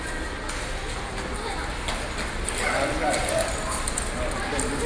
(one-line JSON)
{"title": "ChiayiStation, THSR - Station hall", "date": "2013-07-26 19:46:00", "description": "in the Station hall, Sony PCM D50 + Soundman OKM II", "latitude": "23.46", "longitude": "120.32", "altitude": "14", "timezone": "Asia/Taipei"}